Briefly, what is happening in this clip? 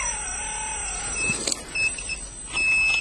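Electric tipping motor of a radio-controlled model dump trailer whining steadily as the loaded bed lifts.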